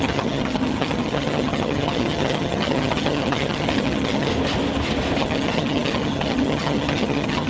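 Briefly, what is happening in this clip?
Train rolling along the track: steady wheel-on-rail noise with clickety-clack over the rail joints and a constant hum, unchanging throughout.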